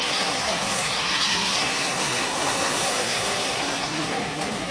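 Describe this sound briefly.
Diesel locomotive hauling a passenger train, its engine growing steadily louder as it approaches and passes.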